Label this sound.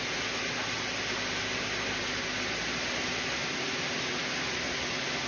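band saw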